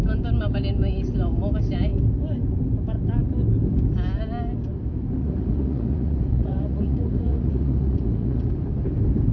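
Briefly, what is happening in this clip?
Steady low rumble of road and engine noise inside a vehicle's cabin as it drives along a concrete road.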